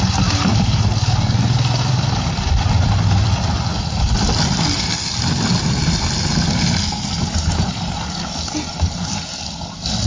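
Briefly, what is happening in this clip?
Water running from a pipe into a plastic jerrycan, trickling and gurgling as the can fills.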